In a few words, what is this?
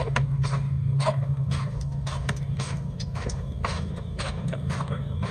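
footsteps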